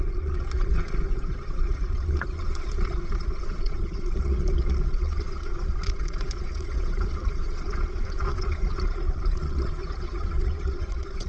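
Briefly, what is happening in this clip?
Mountain stream water running.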